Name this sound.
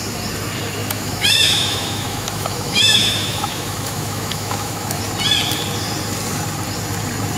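animal call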